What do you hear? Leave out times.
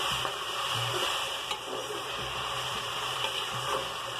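Chopped tomatoes, green chillies and cabbage sizzling in hot oil in an aluminium pot as they are stirred with a steel spoon. The sizzle is a steady hiss, with a few light scrapes and taps of the spoon against the pot.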